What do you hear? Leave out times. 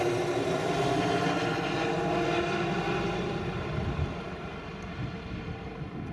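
Air rescue helicopter passing low overhead just after takeoff: steady rotor and turbine sound, loudest as it goes over.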